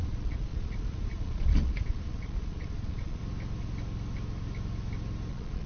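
Solar-powered novelty figure ticking faintly and evenly, about two to three ticks a second, over a steady low hum. A single knock sounds a little under two seconds in.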